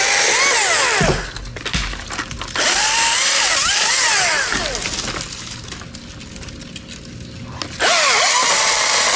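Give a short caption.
Small two-stroke top-handle chainsaw revving up in about seven separate bursts as it cuts into dead maple limbs, dropping back to idle between cuts.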